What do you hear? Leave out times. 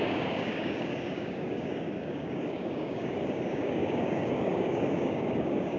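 Sea surf breaking and washing up the sand: a steady rush of noise that swells and eases.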